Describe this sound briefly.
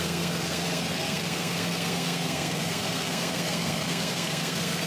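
Piper Warrior's four-cylinder Lycoming engine and propeller droning steadily in flight, heard inside the cabin, with a constant hiss of airflow over the airframe.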